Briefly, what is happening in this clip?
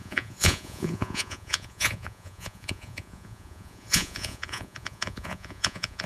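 Small metal clicks and scrapes of a steel awl prying a coil spring onto its peg on a VW Type II bus sliding-door hinge.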